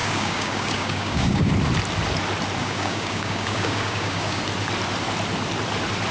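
Wind buffeting the microphone over choppy water washing against a boat ramp and floating dock, with a steady low hum underneath. A louder low rumble of wind comes about one and a half seconds in.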